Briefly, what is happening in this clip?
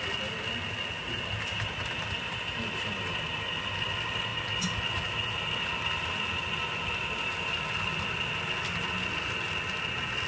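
HO scale model freight train running past: a steady mechanical hum and high whine over a continuous low rumble.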